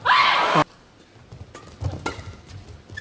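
Sharp crack of a racket striking a shuttlecock, then a loud, high-pitched shout from a player lasting about half a second that cuts off abruptly. A few fainter shuttle hits follow in the second half.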